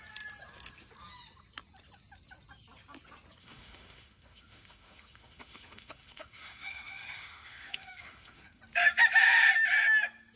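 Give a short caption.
Chickens calling: roosters crowing several times with clucking between.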